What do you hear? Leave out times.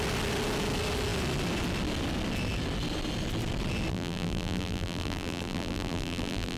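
Loud, continuous rushing of airflow buffeting the onboard camera microphone of a model aircraft in fast flight.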